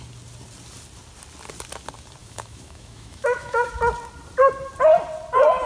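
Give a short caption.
Pack of beagles baying.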